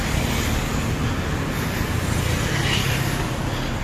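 Steady road and engine noise from a vehicle driving at a slow, even pace, with a low engine hum under it.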